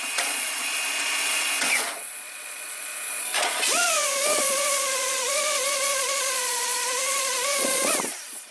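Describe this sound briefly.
Metal lathe cutting a spinning brass tube in several passes, at times with a whining tone that wavers in pitch.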